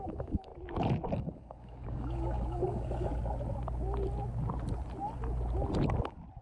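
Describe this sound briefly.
A GoPro rides down a water slide with a steady rush of water and air noise.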